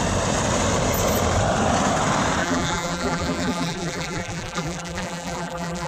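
Electric quad bike driving past on packed snow: a rush of tyre and motor noise that swells to its loudest about one and a half seconds in, then fades.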